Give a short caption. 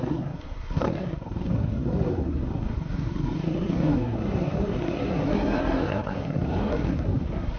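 A 2015 Honda Grom's 125 cc single-cylinder engine revving as it pulls away and runs up through the gears.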